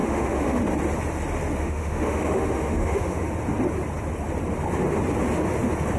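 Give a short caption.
Sea water washing and splashing, with wind buffeting the microphone.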